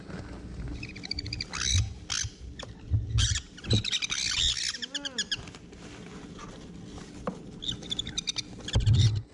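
Baby sun conures squawking in a plastic kennel carrier: harsh, high chick calls coming in several bursts, with a few low thumps in between.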